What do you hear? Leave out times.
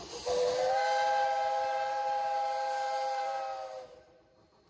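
Steam whistle of Jeddo Coal Company #85, a 1928 Vulcan 0-4-0, blown in a long, long, short, long pattern: the grade-crossing signal.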